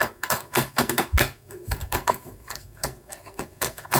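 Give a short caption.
Plastic bottom cover of a laptop being fitted back over the fan and heatsink and pressed into place by hand, giving irregular clicks, taps and knocks of plastic on plastic.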